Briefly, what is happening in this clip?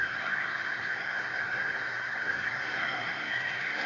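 Model train running past.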